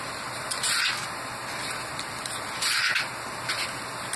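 Pages of a paper booklet being turned by hand: short papery swishes, one about a second in and a louder double one about three seconds in.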